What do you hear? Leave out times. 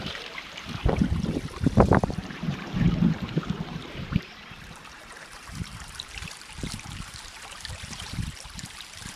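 Muddy floodwater flowing fast through a drainage ditch, with an engine idling steadily underneath.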